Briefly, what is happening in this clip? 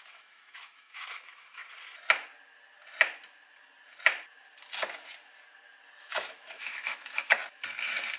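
Kitchen knife chopping green chili peppers and onion on a plastic cutting board: about half a dozen sharp knocks, irregularly spaced.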